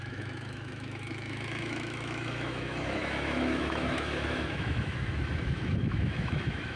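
An engine running steadily, getting louder and rougher about four and a half to six and a half seconds in, then easing off.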